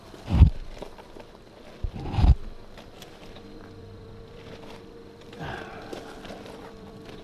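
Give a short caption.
Honey bees buzzing with a steady low hum from an opened nuc box of frames.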